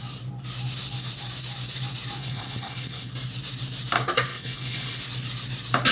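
Steel wool pad scrubbing a metal pot lid, with rapid scratchy back-and-forth strokes and two louder strokes about three and a half and five and a half seconds in.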